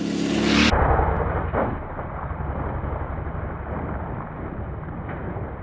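A Yamaha Tenere 700's parallel-twin engine running while the bike is ridden, with a loud rushing, rumbling noise over it. The sound changes abruptly about half a second in.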